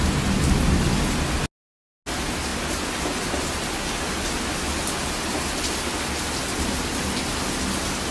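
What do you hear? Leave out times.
Rain falling steadily in a rainstorm, an even hiss.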